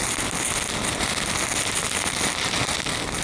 Sound effects > Objects / House appliances
Lighting insence burner charcoal
Lighting up the charcoal for an incense burner ceremony.
burner, burning, ceremony, charcoal, crackling, fire, insence, lighting